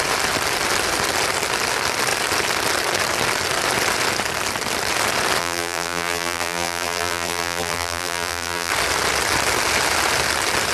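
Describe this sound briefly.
Rain falling on a tent's fabric roof, heard from inside the tent.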